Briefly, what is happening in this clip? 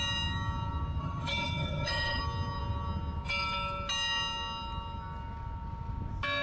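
Church bells ringing.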